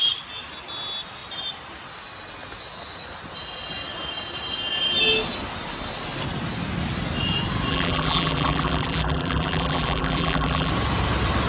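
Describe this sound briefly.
Road and traffic noise from a motorcycle riding in city traffic.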